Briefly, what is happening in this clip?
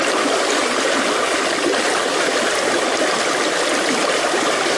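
A river stream running: a steady, even rush of flowing water.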